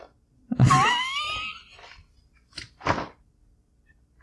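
A wordless, puzzled vocal sound from a man, a short 'hmm' that rises and falls in pitch, about a second in. Then two soft rustles of a paper game booklet being handled.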